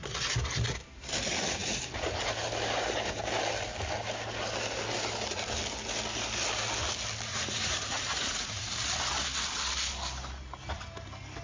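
Clear plastic wrapping crinkling and rustling as it is handled and pulled off small model parts, with a couple of louder crackles about a second in.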